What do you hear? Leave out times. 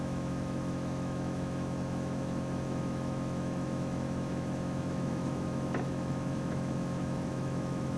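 Steady mechanical hum of an egg incubator running, made of several held tones.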